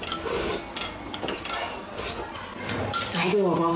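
Metal spoons clicking and scraping against glass cups, with scattered small clinks and eating sounds as two people spoon up soup.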